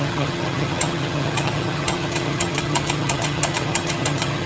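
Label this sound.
computer mouse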